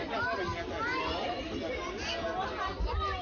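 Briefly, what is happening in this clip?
Overlapping chatter of young children and adults talking over one another.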